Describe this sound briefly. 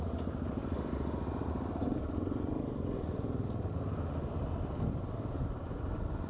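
Honda XR 250 Tornado's single-cylinder four-stroke engine idling steadily.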